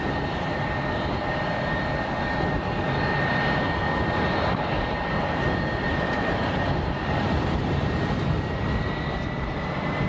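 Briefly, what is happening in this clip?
Airbus A320-232's IAE V2500 turbofans running at low power while the airliner taxis and turns: a steady jet whine over a wide rumble.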